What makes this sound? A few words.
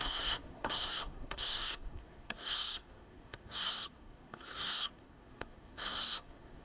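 file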